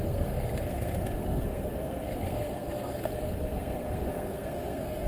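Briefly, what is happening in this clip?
A boat's engine idling in a steady low rumble.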